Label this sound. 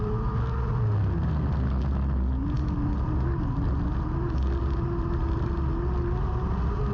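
race car engine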